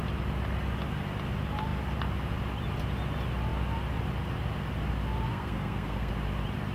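Steady background noise with a constant low hum and hiss, broken only by a few faint short chirps.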